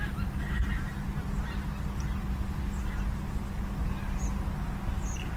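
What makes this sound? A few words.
bird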